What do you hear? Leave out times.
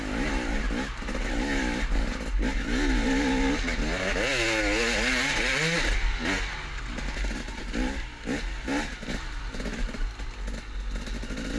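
KTM enduro dirt bike engine, revving up and down as it is ridden hard along a woods trail.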